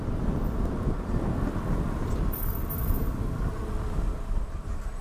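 Steady low rumble of wind buffeting the camera microphone on a moving e-bike, mixed with the idling and creeping traffic alongside.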